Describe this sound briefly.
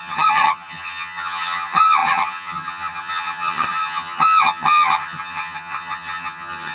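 Large flocks of greater white-fronted geese (specklebellies) calling overhead: a constant chorus of high yelping calls.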